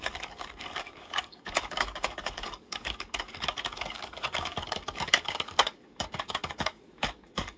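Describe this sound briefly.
Fingers tapping on a computer keyboard: fast runs of key clicks broken by a few short pauses.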